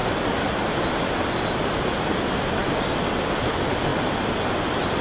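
Steady rushing noise that holds even throughout, the kind made by rain, running water or wind.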